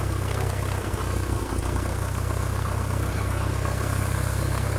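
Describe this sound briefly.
Single-engine light airplane's piston engine and propeller idling steadily on the ground.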